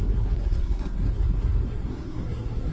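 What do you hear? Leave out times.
Scania L94 coach's diesel engine idling steadily.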